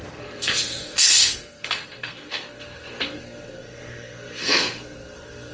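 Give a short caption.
Cap of a 2-litre plastic bottle of Pepsi being twisted open: the carbonated cola lets its gas out in short, sharp hisses.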